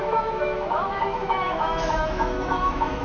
Trenčín-Kubrica, Slovenská republika - Scary Tale
Haunted by an aching fairy-tale broadcasted through the one street of the allegedly quaint hamlet, I find shelter at the local drinking den. Occasional villagers stopping by appear to confirm the premise’s role as a haven, where an ostensibly permanent special offer of Borovička for 40 cents is promising relief.
Trencin-Kubrica, Slovakia, 7 December 2013